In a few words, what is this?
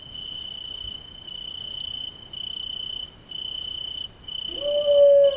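cricket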